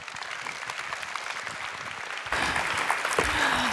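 Audience applauding, with many separate hand claps, growing louder about halfway through.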